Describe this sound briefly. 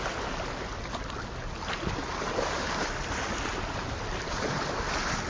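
Small waves washing and splashing over sandstone rock ledges at the water's edge, a steady sound without any clear rhythm.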